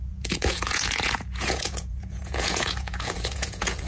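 A hardened plaster shell around a squishy toy being squeezed and cracked by hand. One sharp crack comes about half a second in, then a run of small crackles and crunches as the shell breaks up.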